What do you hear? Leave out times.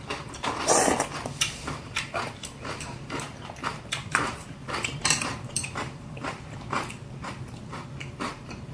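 Two people eating bibimbap with noodles close to the microphone: chewing and slurping, a dense run of short wet mouth clicks and smacks.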